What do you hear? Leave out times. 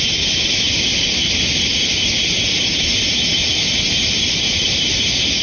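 Steady chorus of forest insects: a continuous high-pitched buzzing drone in several even layers, unchanging throughout.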